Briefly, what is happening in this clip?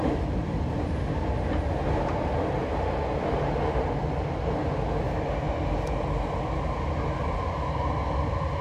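Running sound of a Hokushin Kyuko 7000-type subway train, set 7055, under way, heard from inside the car: a steady rumble of wheels on rail with scattered faint clicks.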